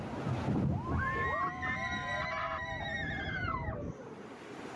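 Water rushing steadily around a ride boat, with several drawn-out voices sliding up and down in pitch over it from about a second in. The rushing stops abruptly about four seconds in.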